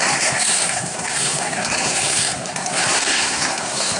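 Ready-mix concrete truck running while wet concrete slides down its chute into a footing trench, with shovels working through the concrete and a few sharp clicks.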